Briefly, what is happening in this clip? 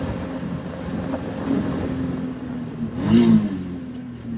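Race car engine heard from inside the open cockpit while lapping a track. It pulls through the gears, its pitch sinking as the car slows and climbing steadily as it accelerates.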